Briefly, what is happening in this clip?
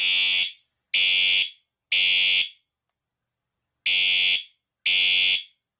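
Siemens UMMT-MCS multi-tone fire alarm horn sounding the Code 3 temporal pattern, the standard fire evacuation signal.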